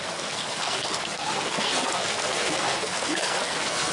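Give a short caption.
A steady rushing hiss, with short faint high sounds now and then.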